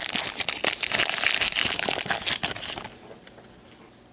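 A foil trading-card pack wrapper being torn open and crumpled, a dense crackling that stops about three seconds in.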